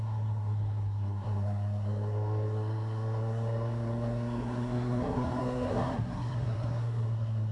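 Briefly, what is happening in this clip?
1981 Porsche 911 SC's air-cooled flat-six engine heard from inside the cabin, pulling hard on track. The pitch climbs slowly under load and drops away at several gear changes and lifts.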